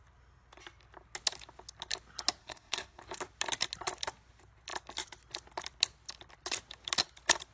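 Metal saw chain clicking and clinking against the guide bar and clutch drum sprocket as it is worked onto a chainsaw by hand: many sharp, irregular clicks in quick clusters, starting about half a second in.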